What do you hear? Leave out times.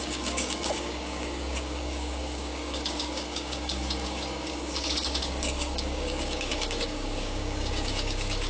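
Kitchen knife chopping red onion on a wooden cutting board: quick runs of sharp taps as the blade strikes the board.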